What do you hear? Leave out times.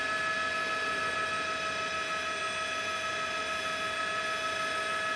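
A news helicopter's turbine and transmission, heard from on board: a steady, unchanging whine made of several high tones over a low rushing noise.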